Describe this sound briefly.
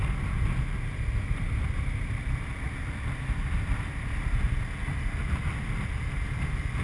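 Steady wind rumble on the camera microphone of a Honda CBR250R motorcycle riding along at a steady speed, with the bike's single-cylinder engine running underneath at a steady pace.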